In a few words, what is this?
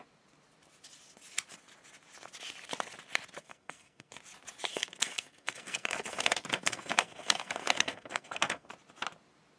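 packaging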